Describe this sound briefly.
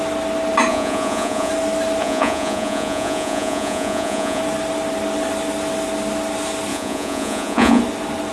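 Steady hum with several fixed tones. Over it, a glass bottle and wine glass are handled.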